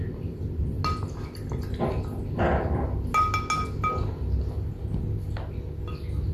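A wooden stick stirring coloured water in a glass bowl, knocking against the glass with short ringing clinks: one about half a second in and a quick run of three or four a little past the middle.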